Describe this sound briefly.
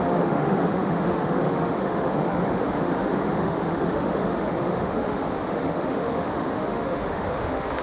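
Distant vehicle rumble, a steady noisy hum that slowly fades away.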